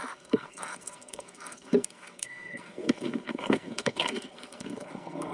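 Copic alcohol marker nib rubbing across marker-pad paper in short, quick strokes, with a few sharp clicks and knocks in the middle, the loudest about three and a half seconds in.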